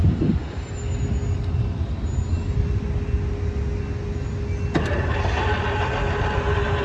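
Train rumbling low as it approaches a grade crossing. About four and a half seconds in comes a sharp clank, and louder rail and wheel noise sets in as it reaches the crossing.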